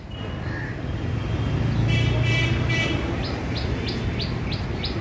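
A bird calling: a short, rapid trill about two seconds in, then a run of evenly spaced short chirps, about three a second. Beneath them is the low rumble of a passing vehicle, loudest in the middle.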